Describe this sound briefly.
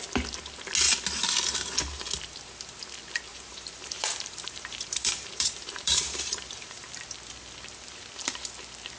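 Metal tongs clinking and knocking against a stainless steel pressure-cooker pot as chicken pieces are lifted out of the sauce. Later comes a long crinkling rustle of a plastic bag as broccoli florets are shaken out of it into the pot.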